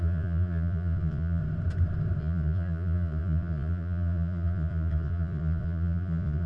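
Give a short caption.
Steady low rumble of an Airbus A330-200 flight deck on approach, heard from inside the cockpit, with a few faint clicks.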